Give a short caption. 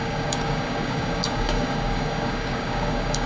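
Computer mouse clicking: about six short, sharp clicks at uneven intervals, over a faint steady electrical hum.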